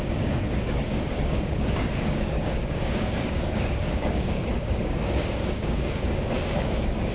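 Train running at speed across a steel truss rail bridge, heard from inside the coach: a steady, loud rumble of wheels on rails with occasional faint clicks.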